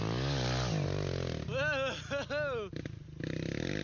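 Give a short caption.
Kawasaki KLX 140L pit bike's single-cylinder four-stroke engine, fitted with a new exhaust pipe, revving up and down as it is ridden through turns.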